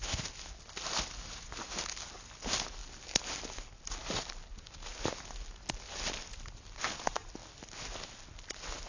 Soft walking through very dry leaves and twigs
autumn, branches, dry, fall, feet, field-recording, footstep, footsteps, forest, leaves, nature, outdoors, path, step, steps, twigs, undergrowth, walk, walking, woods